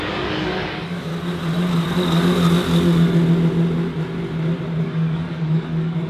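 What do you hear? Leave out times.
Mazda RX-7 rotary engines at low revs.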